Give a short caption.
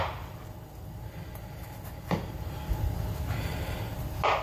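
Kitchen knife cutting through a winter melon on a plastic cutting board.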